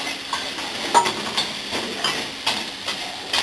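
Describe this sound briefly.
Food stir-frying in a steel wok: a steady sizzle with irregular clanks and scrapes of the stirring utensil against the pan.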